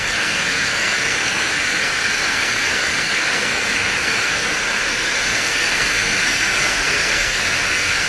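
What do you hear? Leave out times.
Water cascading down a narrow cave passage close by: a steady, even rushing.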